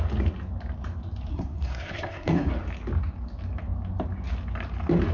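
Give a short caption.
Boiled penne being ladled from the pot into a wire-mesh strainer, the hot cooking water splashing and dripping through the mesh into the bowl below.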